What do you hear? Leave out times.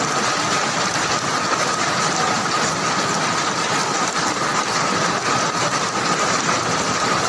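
Heavy rain and floodwater making a dense, even hiss, with a constant high-pitched hum running through it.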